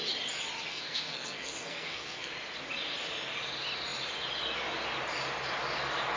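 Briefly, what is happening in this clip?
Starlings chirping and whistling in short calls over a steady background hiss.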